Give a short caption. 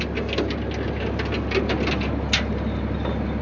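Metal chain and hooks clinking and rattling as they are unhooked by hand from the back of a dump truck, over a steady low engine idle.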